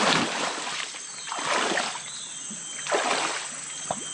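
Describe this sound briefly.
Footsteps wading through a shallow muddy stream.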